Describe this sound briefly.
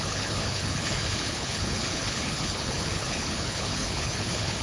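Steady workshop machinery noise.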